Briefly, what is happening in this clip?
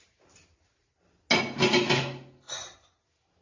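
Metal spoon scraping and tapping the inside of a stainless-steel bowl, a quick run of clinks with a ringing note.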